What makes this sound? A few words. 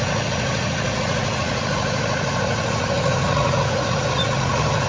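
backhoe loader engine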